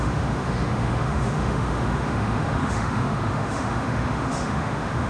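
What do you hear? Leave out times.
Outdoor ambience.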